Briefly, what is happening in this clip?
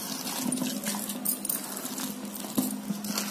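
A hand squeezing and turning a thick, coarse ground-lentil dough in a steel bowl. Soft mushing is broken by irregular light clinks against the bowl.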